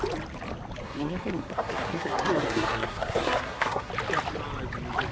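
Wind buffeting the microphone in a steady low rumble over lapping water, with a rushing hiss that swells through the middle. A voice is faintly heard in the background.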